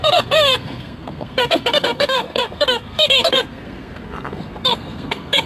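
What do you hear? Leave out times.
Orange rubber rhinoceros squeaky toy squealing as a dog chews it. The squeaks come in quick runs of short gliding squeals, with brief pauses between the runs.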